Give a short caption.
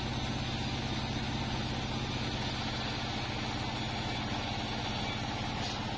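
A 36-inch sawmill band saw running steadily while wadang wood is fed through its blade, cutting along the length of a bark-edged plank. The machine's drone stays even, with no pauses or changes.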